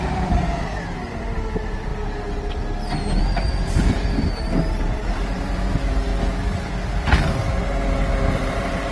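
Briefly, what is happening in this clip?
Iveco side-loader garbage truck's diesel engine running and changing pitch as it pulls up and its hydraulic arm lifts and empties wheelie bins. Several sharp knocks come at irregular intervals from the plastic bins banging against the arm and hopper.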